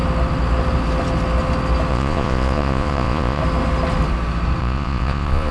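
Crawler bulldozer's diesel engine running steadily under way, with a constant whine over a low rumble, as the dozer creeps forward in gear toward the pile.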